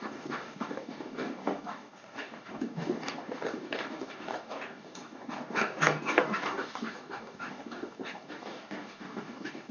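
A corgi puppy panting and scrabbling over carpet during frantic zoomies, with a quick run of paw scuffs and body thumps, the loudest about five and a half seconds in.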